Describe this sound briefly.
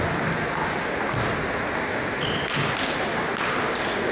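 Table tennis rally: the celluloid ball clicks sharply off the bats and bounces on the table in quick alternation, over the steady murmur of a large hall.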